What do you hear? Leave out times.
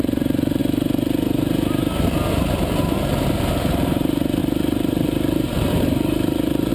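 Off-road motorcycle engine heard from on board while riding, running steadily under load.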